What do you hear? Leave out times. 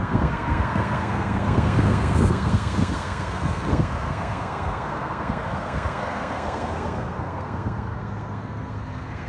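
Emergency vehicles responding.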